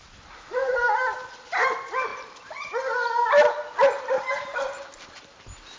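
A pack of running hounds (chiens courants) giving tongue in a fox chase: repeated, drawn-out yelping bays from several dogs that start about half a second in and overlap. The sound stops suddenly near the end.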